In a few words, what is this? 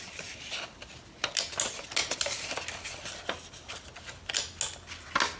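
paper punch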